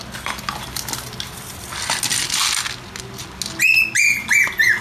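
Toy poodle puppies at a steel food bowl: a few clicks and a stretch of scuffling at first, then, a little past halfway, a quick run of high-pitched puppy yelps, about three a second, each dropping slightly in pitch.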